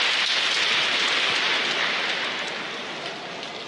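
Audience applause in an ice arena, fading steadily and dying away.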